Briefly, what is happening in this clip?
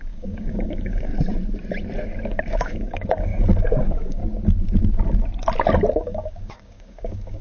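Underwater sound picked up by a spearfisher's camera as the diver swims with a speargun: a constant low rumble of water moving past the housing, swelling and fading, with gurgles and scattered sharp knocks and clicks.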